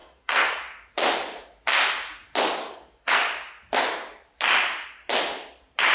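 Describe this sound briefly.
Body percussion.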